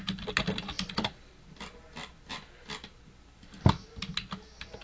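Typing on a computer keyboard: quick, irregular keystrokes with pauses, and one louder click about four seconds in.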